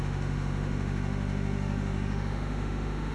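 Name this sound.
truck engine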